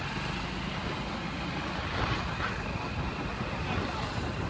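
Road traffic: motor vehicles running past with steady rumbling road noise, swelling briefly louder about two seconds in.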